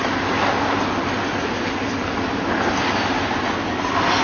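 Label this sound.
ice skates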